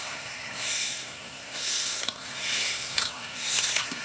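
A person breathing audibly, soft hissy breaths about once a second, with a few faint clicks near the end.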